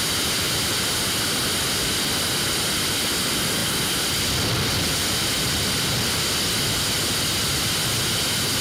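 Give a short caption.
Flexwing microlight's engine and propeller droning steadily and loudly in flight, mixed with heavy wind noise on an onboard microphone.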